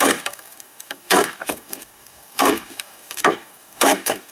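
Large flat-ground Junglas knife striking into a knot in a softwood 2x2 board, sharp wooden knocks and cracks about once a second, about five strikes with smaller cracks between, as the blade smashes the knot apart rather than chopping through the wood.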